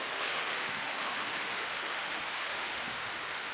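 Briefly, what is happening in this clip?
Small waves washing in over shallow water on a sandy beach.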